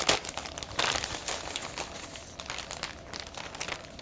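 A mailing envelope being opened by hand: crinkling and rustling, loudest in the first second, then quieter as the contents are slid out onto the table.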